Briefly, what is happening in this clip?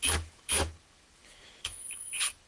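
Cordless driver run in about eight short trigger bursts.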